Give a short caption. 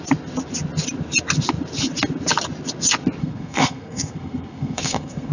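2019 Topps baseball cards being flipped through and shuffled by hand: an irregular run of light card clicks and snaps.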